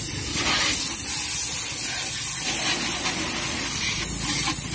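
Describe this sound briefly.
Pressure washer jet hissing steadily as it sprays a car's wheel and lower body panels, water splattering off the surfaces.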